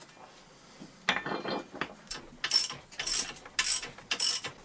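Metal clicking and rasping as the steel parts of a Mantus anchor are fitted and bolted together: a short rattling scrape, then four sharp rasps about half a second apart.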